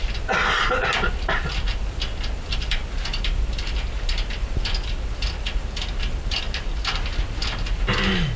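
Light metallic clicks and taps of hands working brass hose fittings and a service valve on an air-conditioner condensing unit, over a steady low hum. A short vocal sound, like a grunt or murmur, comes about half a second in and another, falling in pitch, near the end.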